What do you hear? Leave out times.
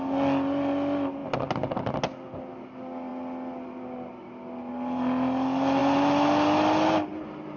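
Stock exhaust of a 2021 Toyota Supra 3.0 and its turbocharged B58 inline-six under spirited driving.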